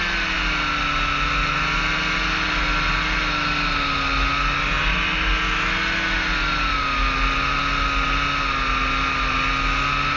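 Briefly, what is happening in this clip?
Rotax engine and propeller of a powered parachute running in flight, the engine note slowly rising and falling in pitch.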